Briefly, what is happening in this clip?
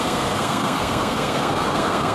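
Ocean surf.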